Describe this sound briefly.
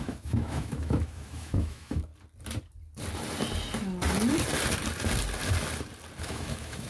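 Plastic wrapping crinkling and rustling as it is handled and pulled out of a cardboard box.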